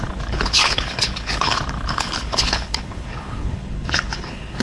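Paper and cardboard rustling and crinkling as a user manual and warranty card are handled and pulled out of a small phone box, with several short taps and rustles.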